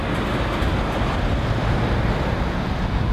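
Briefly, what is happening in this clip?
Road traffic driving round a roundabout: cars, vans and lorries passing with engine and tyre noise.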